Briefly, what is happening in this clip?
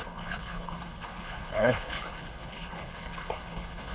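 A bicycle rolling along a smooth store floor, a steady low hum with a few sharp rattling clicks from the bike.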